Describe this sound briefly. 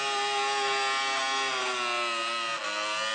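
Garden pulling tractor's engine running wide open through open vertical exhaust stacks, dragging a weight-transfer sled; its pitch dips and wavers as the engine labours under the load.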